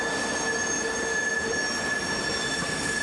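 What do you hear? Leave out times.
A DB class 110 electric locomotive and its train of Silberling coaches rolling slowly past on curved track, growing louder as it nears.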